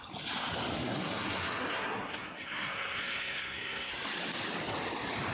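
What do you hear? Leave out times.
Sea surf washing over a pebble beach.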